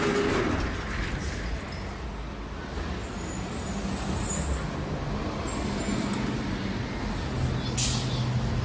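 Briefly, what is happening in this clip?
Road traffic with a heavy vehicle's engine running low and steady.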